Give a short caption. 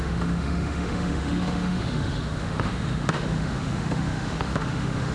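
Steady low engine rumble, with scattered light knocks and taps throughout.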